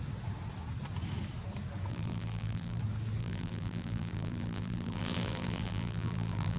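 An insect chirping steadily in high, evenly spaced pulses, about four a second, over a low background hum. A single short squeak comes right at the start.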